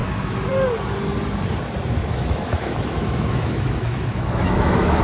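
Car engine and road noise heard inside the cabin while cruising at highway speed: a steady drone that gets a little louder near the end.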